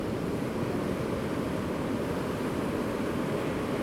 興昌村, Donghe Township - At the seaside
At the seaside, Sound of the waves, Very hot weather
Zoom H2n MS+ XY